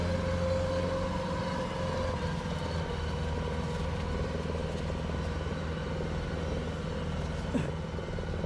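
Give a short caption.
Kubota tracked combine harvester running as it works the field: a steady engine and machinery drone with a few held tones in it, swelling and easing slightly in level.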